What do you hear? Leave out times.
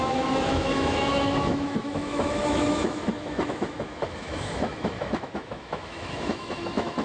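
London Overground electric multiple unit accelerating over the level crossing: its traction motors give a rising whine and its wheels clatter over the rail joints.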